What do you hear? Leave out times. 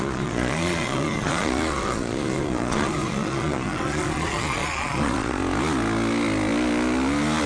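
Motocross dirt bike engine racing at close range, revving up and down over and over.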